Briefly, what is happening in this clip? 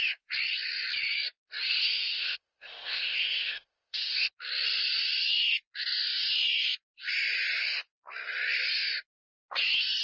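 Lure call of the chồn đèn, the small wild carnivore trapped in Vietnam's highlands.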